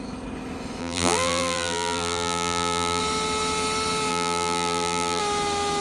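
Random orbital sander working on the sheet metal of a car's engine bay. About a second in it speeds up with a quick rising whine, then holds a steady whine that sinks slowly in pitch as it bears on the panel.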